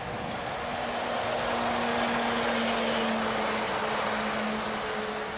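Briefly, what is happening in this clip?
Scania truck engines running on the road over tyre and road noise.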